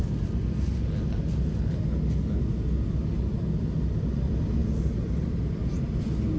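Steady low rumble of a jet airliner's cabin in flight, heard from a window seat: engine and airflow noise running evenly.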